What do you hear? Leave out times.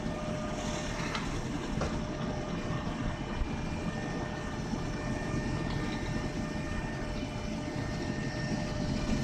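Volvo P6820C asphalt paver and a dump truck running steadily while the raised truck bed tips asphalt into the paver's hopper, with a faint steady whine and a few sharp knocks.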